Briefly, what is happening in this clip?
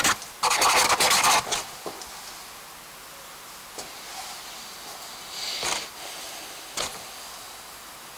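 A hand rubbing rapidly across a charcoal drawing on a paper sketchbook page, blending the charcoal.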